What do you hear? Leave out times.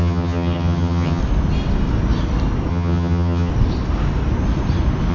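Outdoor street ambience heard while walking.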